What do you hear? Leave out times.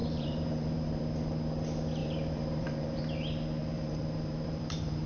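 A steady low hum runs throughout.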